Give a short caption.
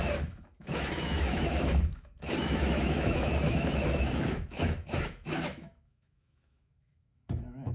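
Power drill spinning a Diablo hole saw through wood, running steadily in three long runs broken by two brief stops.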